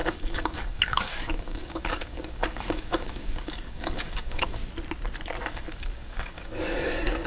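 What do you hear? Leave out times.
Close-miked chewing of Hubba Bubba bubble gum: wet smacking with many sharp clicks.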